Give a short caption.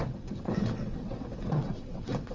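A power cord being handled and plugged into the back panel of a small desktop CNC router. About five light clicks and knocks.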